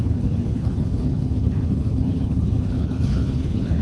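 Steady low rumble of an underground railway station's background noise, with no distinct events standing out.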